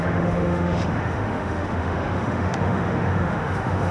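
Steady outdoor background noise with a low hum that grows louder and rises slightly in pitch near the end, and a short high chirp about half a second in.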